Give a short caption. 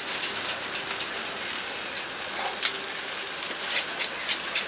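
Beef sizzling on a grill: a steady hiss broken by many sharp, irregular pops and crackles.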